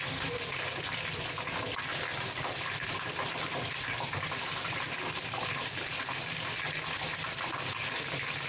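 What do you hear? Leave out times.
Galangal-coated chicken pieces deep-frying at medium heat in a large stainless steel wok of oil: a steady, dense sizzle.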